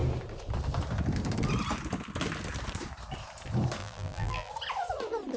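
Footsteps going down a hard staircase with handling noise, mixed with a few short squeaks and a falling squeak near the end.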